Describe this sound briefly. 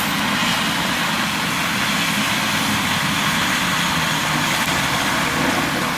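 Steady low rumble of a motor vehicle engine running, with traffic noise.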